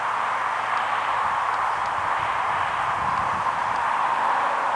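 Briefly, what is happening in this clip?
A steady, even hiss of outdoor background noise with no distinct events.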